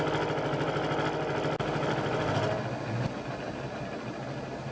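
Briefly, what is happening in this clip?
Milling machine taking a cut of about 1.9 mm off a block of black mild steel.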